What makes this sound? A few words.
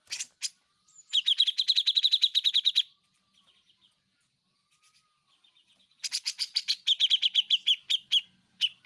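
bulbul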